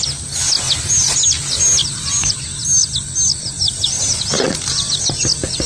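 A small bird calling over and over, a short high-pitched chirp two or three times a second. A few sharp knocks and quick clicks come in near the end, the loudest about four and a half seconds in.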